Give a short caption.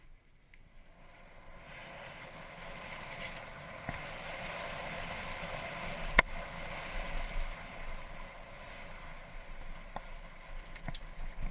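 Mountain bike rattling and rumbling over a rough dirt trail, with wind rushing across a helmet-mounted camera.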